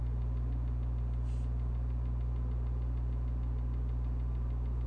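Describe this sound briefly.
Steady low electrical mains hum picked up by the recording.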